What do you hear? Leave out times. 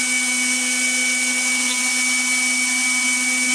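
Drill Doctor drill bit sharpener running with a steady motor hum.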